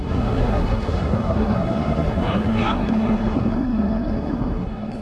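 Sport motorcycle's engine running steadily at low revs while riding slowly in traffic, under a wash of wind and road noise. A horn gives two short beeps about two and a half seconds in.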